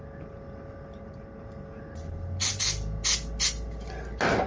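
Aerosol CA-glue activator (FastCap) spraying in short spritzes: four quick sprays, then a louder, longer one near the end, setting the super glue on a crown molding joint.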